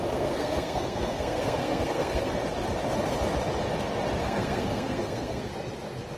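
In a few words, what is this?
steam train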